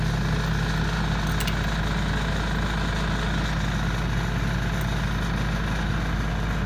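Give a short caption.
Air hissing through a clip-on chuck into a 19.5-inch truck tire as it is inflated.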